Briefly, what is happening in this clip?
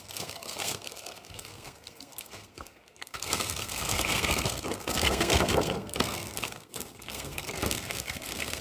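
Plastic packaging crinkling and rustling as a toy's parts are unwrapped, on and off throughout.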